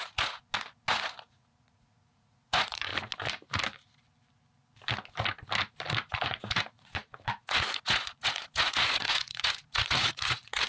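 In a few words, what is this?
plastic bag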